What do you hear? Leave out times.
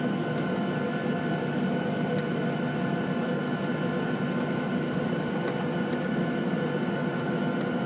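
Steady cabin drone of a Boeing 737-700 taxiing with its CFM56-7B jet engines at idle, heard from inside the cabin: a low rumbling hum with several steady whining tones over it.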